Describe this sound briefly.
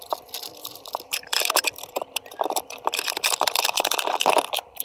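Rapid, irregular clicks, knocks, scrapes and rustling of the Wanbo X5 projector's plastic housing and internal parts being handled and fitted back together.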